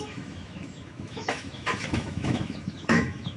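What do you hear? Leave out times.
Chickens clucking in the background, with light clicks and taps from tomatoes being cut on a bonti blade.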